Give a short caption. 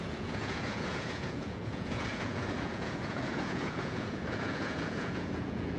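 Diesel freight train passing close by, its RF&P locomotive rumbling.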